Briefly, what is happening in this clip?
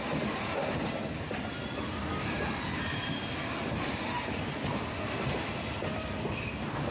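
Covered goods wagons of a freight train rolling past, a steady rumble and clatter of wheels over the rail joints. Short high squeals from the wheels come and go throughout.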